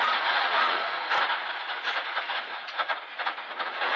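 Rally car running on a gravel stage, heard from inside the cabin: steady engine and road noise that fades as the car slows for a tight turn, with a single sharp knock about one and a half seconds in.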